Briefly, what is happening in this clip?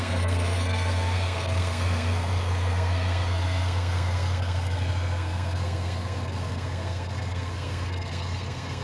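MBTA commuter rail diesel locomotive and passenger coaches moving past, with a loud steady low engine drone.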